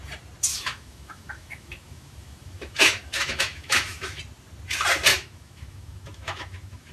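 Someone rummaging through small metal hardware in search of washers: several short, scattered rattles and scrapes, the loudest around the middle, over a low steady hum.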